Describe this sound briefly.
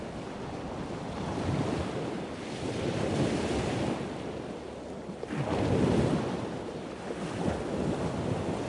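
Ocean surf: waves washing in and drawing back.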